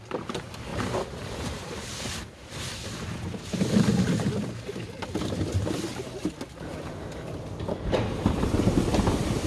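Freshly picked apples let out of a picking bucket into a plastic harvest bin, a jumble of knocks and thuds as they roll over one another, loudest from about four seconds in.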